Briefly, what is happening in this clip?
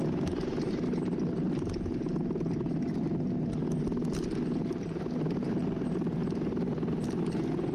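Tractor engine running steadily under load while ploughing, with occasional short knocks over the drone.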